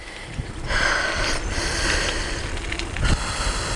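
Riding noise from a bicycle moving along a path: wind rumbling on the microphone with tyre and frame noise, growing louder about a second in, and one sharp knock a little over three seconds in.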